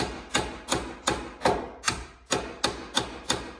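Hammer driving the mounting nail of a plastic nail-on electrical box into a wooden stud: a quick, even run of sharp blows, about three a second, that stops just before the end.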